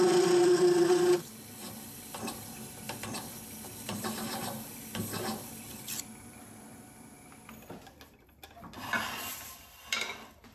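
Parting tool cutting a groove into a spinning solid brass cylinder on a wood lathe: a loud, steady whine that stops abruptly about one and a half seconds in. Softer, irregular scraping and rubbing of metal follows, with a couple of sharper knocks near the end.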